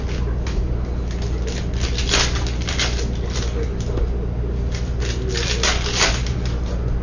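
Glossy Panini Mosaic basketball cards being handled and laid onto a stack, making several short papery swishes and slaps of card stock over a steady low hum.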